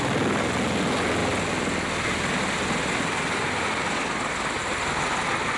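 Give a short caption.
MV-22B Osprey tiltrotor's two Rolls-Royce AE 1107C turboshaft engines and proprotors running at high power for takeoff and hover, a steady heavy rotor drone with turbine hiss.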